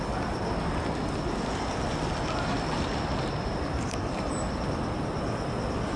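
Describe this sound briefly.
Steady city rumble of distant traffic along the river.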